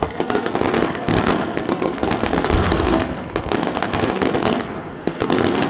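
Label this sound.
firecracker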